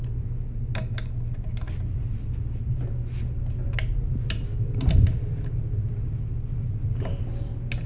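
Scattered sharp metal clicks and a knock from a socket ratchet and hand tools working the bolts on the aluminium cylinder head of a Craftsman air compressor, over a steady low hum.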